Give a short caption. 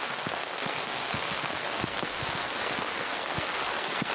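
Rain falling on a tarp stretched over a thatched roof, with individual drops tapping sharply on the fabric over a steady hiss.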